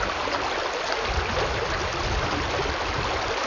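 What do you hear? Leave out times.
Shallow river running over gravel and stones, a steady rushing ripple.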